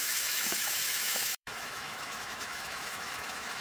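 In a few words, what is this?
frying food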